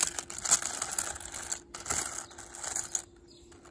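Buttons clicking and rattling against each other and a metal tin as a hand rummages through them; the clatter stops about three seconds in.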